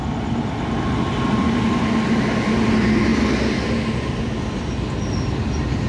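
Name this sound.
freight train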